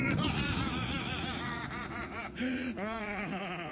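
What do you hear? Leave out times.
A man laughing.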